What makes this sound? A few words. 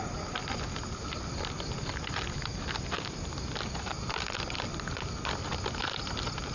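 snack wrapper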